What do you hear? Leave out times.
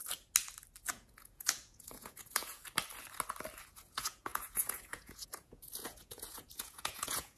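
Fingers pressing, kneading and stretching bubbly homemade slime, a dense run of small crackles, pops and squishes as the air bubbles in it burst.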